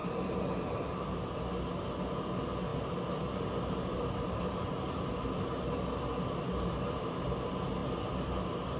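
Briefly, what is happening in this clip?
Propane torch burning steadily with a continuous rushing flame noise, heating a branding iron.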